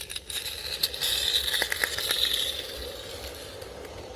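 A 16 mm scale live-steam garden-railway locomotive and its coaches running past: a hiss of steam with irregular clicking and rattling of the small wheels on the track, busiest in the first half.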